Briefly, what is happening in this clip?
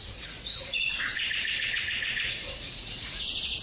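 Birds singing.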